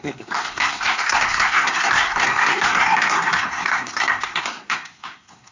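Audience applauding, rising quickly about half a second in and dying away near five seconds.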